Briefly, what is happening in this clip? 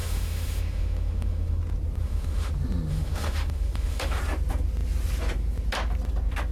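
A person clambering up into a cramped space: scattered sharp knocks and bumps over a steady low hum.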